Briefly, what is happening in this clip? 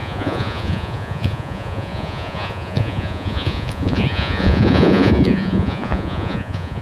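Outdoor soccer practice: players' voices and calls carry across the field, with a few sharp thuds of balls being kicked.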